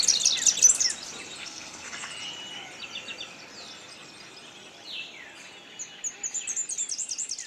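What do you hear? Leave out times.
Wild birds calling in a wetland forest.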